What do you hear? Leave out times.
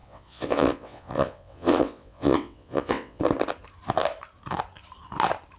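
A thick slate pencil being bitten and chewed.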